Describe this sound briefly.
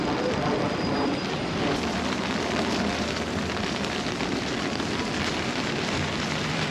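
Rain falling on a wet city street.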